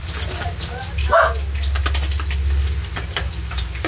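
Kitchen scissors snipping and crunching through the crisp skin and bones of a whole fried fish on a plastic cutting board, as irregular small clicks and crackles. One loud, short sound stands out about one and a half seconds in.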